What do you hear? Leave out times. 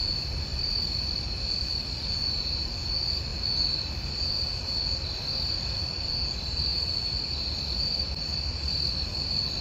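Steady chorus of night insects, a continuous high trill that holds unchanged, over a low rumble.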